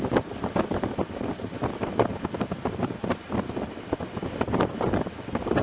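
Wind buffeting the microphone in an open-cab Ford Model T driving at road speed, in uneven gusts over the car's running engine and road noise.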